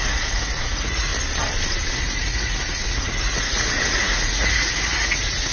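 Aerosol can of tanning spray being sprayed in one long continuous hiss, with a faint steady whistle from the nozzle, stopping abruptly near the end.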